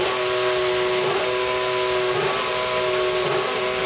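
Mercedes AMG W07 Hybrid Formula 1 car's 1.6-litre turbocharged V6 running at a steady idle: a constant whine of several tones, with a brief flutter about once a second.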